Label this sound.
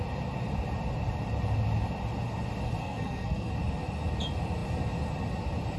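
rumble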